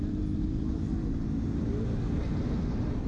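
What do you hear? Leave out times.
Motorcycle engine running under way, its note rising and falling repeatedly as the rider speeds up and eases off in traffic, over a steady low rush of wind on the helmet microphone.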